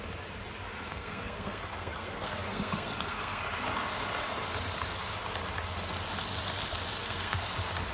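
Model train (a Roco Vectron electric locomotive hauling passenger coaches) rolling along the track: a steady rushing rattle of small metal wheels on rails with light clicks, growing louder as the locomotive passes close by about three and a half seconds in.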